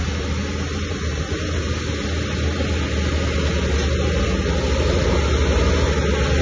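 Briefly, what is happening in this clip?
Bulldozer's diesel engine running steadily with a deep drone, slowly growing louder.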